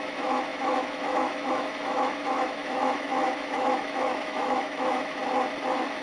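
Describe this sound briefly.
Hell Feldfernschreiber (Feld-Hell) teleprinter running at its nominal speed.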